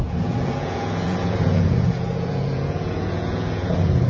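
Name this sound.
truck exhaust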